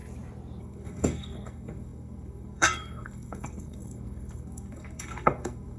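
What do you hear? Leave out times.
Scattered clinks and knocks of a metal spoon against a stainless steel mixing bowl as minced meat salad is mixed, with a brief pour of liquid sauce into the bowl.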